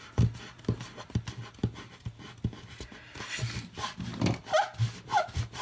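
A few short squeaks with quick slides in pitch, about four and a half seconds in, over soft taps and handling noises from hands working a paper cutout on a table.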